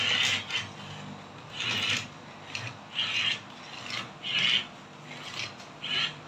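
Huina RC toy excavator's electric track motors and gearboxes whirring with a rasp in five short bursts, with pauses between, as it is driven in stops and starts up a wooden plank ramp.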